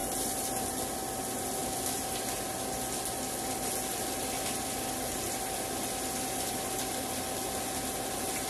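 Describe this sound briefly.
Diced leeks sizzling in hot olive oil in a copper sauté pan.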